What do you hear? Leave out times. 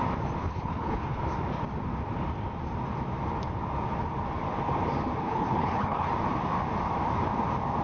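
A TER regional passenger train running at speed, heard from inside the carriage.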